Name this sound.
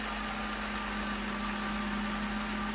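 car engine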